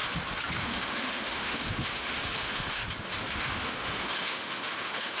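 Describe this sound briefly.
Heavy rain pouring steadily with a continuous hiss.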